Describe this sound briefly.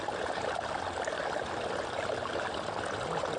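Water flowing steadily in a stream, with a few brief clicks.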